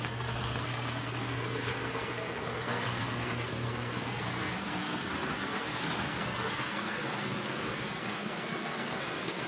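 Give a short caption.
O-gauge tinplate model trains running on three-rail track: metal wheels rumbling and clattering over the rails above a steady electric hum.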